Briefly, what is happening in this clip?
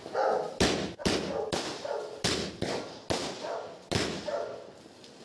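Diwali fireworks and firecrackers bursting in about ten sharp bangs.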